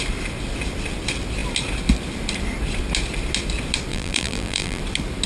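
Airsoft guns firing: sharp, fairly quiet snaps, one about one and a half seconds in and then six more in an even string of about two and a half a second.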